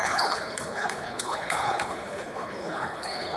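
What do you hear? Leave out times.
Basketball bouncing on a hardwood gym floor amid spectators' voices, echoing in a large gym.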